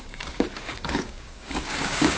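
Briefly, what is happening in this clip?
A knife cutting through the packing tape along the seam of a cardboard shipping box.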